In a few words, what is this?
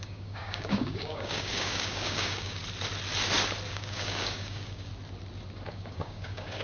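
plastic bag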